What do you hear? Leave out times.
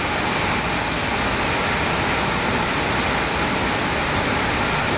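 Textile-waste opening line for making cotton fibre running steadily: the even mechanical noise of its rollers, chain and belt drives and electric motors, with a faint constant high whine.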